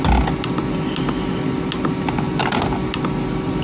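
Buttons on a FrSky Horus radio transmitter clicking as they are pressed, about eight or nine short sharp clicks at irregular intervals, two of them close together a little before three seconds in, while the menu steps to the next page.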